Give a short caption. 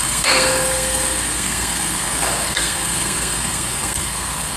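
Metal spatula scraping and tapping against a metal wok while stir-frying seasoned pork belly, over a steady sizzle.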